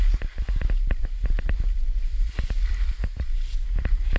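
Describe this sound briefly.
Wind buffeting the microphone of a downhill skier's camera in a steady low rumble, with the irregular scraping and chattering of skis carving over packed snow.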